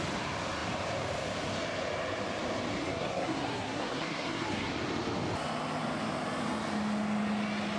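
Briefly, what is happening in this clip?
Jet airliner engines running loudly.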